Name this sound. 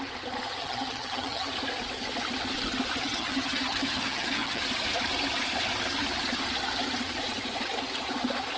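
stream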